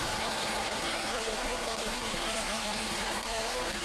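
Small electric motor of a Graham Farish N gauge 57xx pannier tank running steadily under its newly fitted DCC decoder, body shell off, as it hauls wagons round the track: a steady whir and hum with faint wheel ticks. The mechanism is still bedding in.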